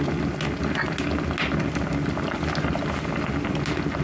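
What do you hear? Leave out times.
Open wood fire crackling with scattered sharp pops.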